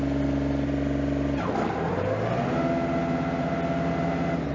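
Kubota GR2120's three-cylinder diesel engine running at raised revs. About one and a half seconds in it bogs down in pitch under a sudden load and climbs back within a second, typical of the PTO engaging the mower deck. A steady higher whine then runs over the engine until shortly before the end.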